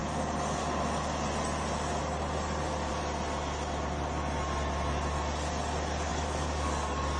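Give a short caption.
MeriTractor Suocco S500 tracked tractor running steadily under load as it pushes an RT-600 T leveller through peat: a continuous low engine drone with a steady higher whine over it.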